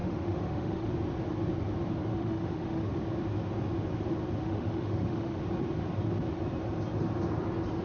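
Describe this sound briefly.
Steady hum of a cruise ship's ventilation and machinery: a constant droning tone over an even rushing noise, with no change in level.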